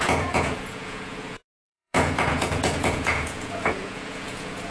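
Wooden rolling pin knocking repeatedly on chocolate bars in their wrappers against a stone counter, crushing the chocolate, about three sharp knocks a second. After a sudden short break, a few lighter taps and clicks as a spoon works the crushed chocolate into a small bowl.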